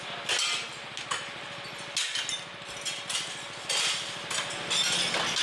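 Sharp knocks and cracks, about five of them spread a second or so apart, over the steady hum of an engine running.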